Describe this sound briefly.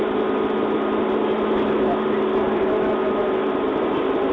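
JR 205 series electric train running at a steady speed, heard from inside the car: a continuous rumble of wheels on rail with a constant motor and gear hum that holds one pitch.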